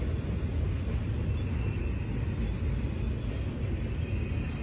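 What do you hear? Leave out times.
Norfolk Southern double-stack intermodal train rolling past, its container well cars making a steady, loud rumble and clatter of wheels on rails.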